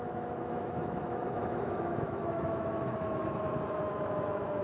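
Modified Razor electric mini dirt bike riding on the road: the electric motor's whine falls slowly in pitch as the bike eases off, over a steady rush of wind and road noise.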